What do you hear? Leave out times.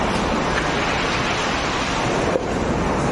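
Steady rushing of sea surf on the shore mixed with wind on the microphone.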